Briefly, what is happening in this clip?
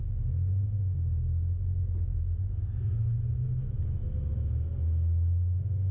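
Engine and road noise of a compact manual-transmission pickup truck heard inside the cab while driving: a loud low rumble that swells and eases as it pulls through the gears.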